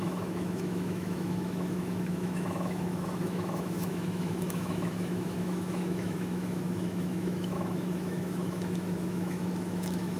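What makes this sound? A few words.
kitten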